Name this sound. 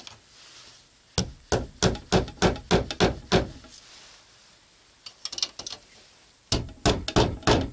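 hammer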